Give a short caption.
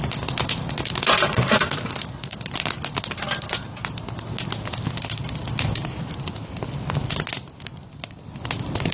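Wood campfire crackling, with a dense, irregular run of sharp snaps and pops from burning sticks.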